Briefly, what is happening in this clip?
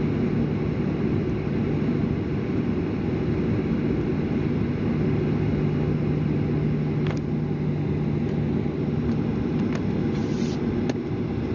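Cabin sound of a Boeing 737-800 taxiing: the steady drone of its CFM56-7B engines at low thrust, heard from a window seat over the wing.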